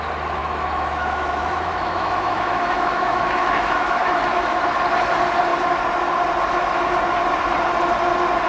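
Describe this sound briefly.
WDG4 diesel-electric locomotive (16-cylinder two-stroke EMD 710 engine) approaching at speed, its running note a set of steady tones that grow louder as it nears.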